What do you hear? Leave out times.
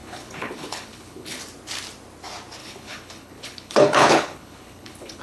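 Drone accessories and plastic carrying cases being handled and packed: scattered rustles, clicks and knocks.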